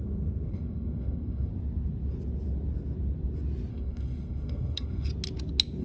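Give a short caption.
Socket wrench working the rusty exhaust flange nut off a 1968 Honda CT90's cylinder head: scattered metal clicks, scrapes and clinks.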